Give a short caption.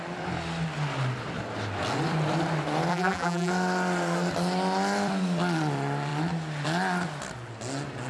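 Škoda rally car's four-cylinder engine revving hard on a rally stage, its pitch climbing under throttle and dropping at each gear change or lift several times over.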